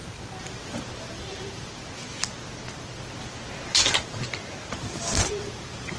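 Handling noise: faint scattered clicks, then two sharp, loud clicks or knocks, about three and a half and about five seconds in, from a knife, its sheath and the handheld camera being moved about.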